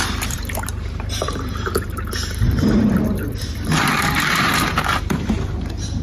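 Water poured from a pitcher into a glass tumbler, a splashing gush of about a second starting about three and a half seconds in, followed by a single sharp knock.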